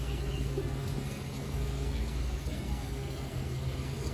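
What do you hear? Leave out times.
A steady low mechanical hum, like an engine or motor running.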